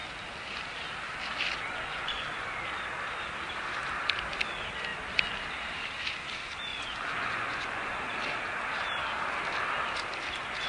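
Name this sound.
bird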